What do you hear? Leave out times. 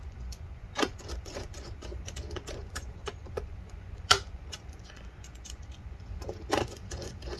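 Small screws and a precision screwdriver clicking and tapping on a plastic laptop bottom case as the screws are put back.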